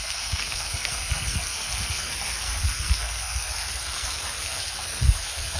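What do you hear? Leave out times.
Steady rushing splash of a pond fountain aerator's spray falling back onto the water.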